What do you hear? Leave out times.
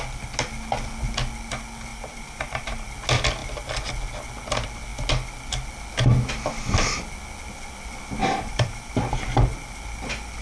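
Plastic screen bezel of a ThinkPad T400s being pried off with a plastic pry tool: irregular sharp clicks and snaps of the plastic.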